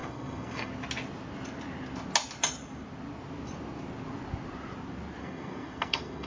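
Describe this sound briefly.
Scattered clicks and knocks of small metal parts being handled.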